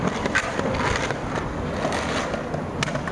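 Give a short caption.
Skateboard wheels rolling over stone paving slabs, with several sharp clacks of the board hitting the ground as a trick is popped and landed.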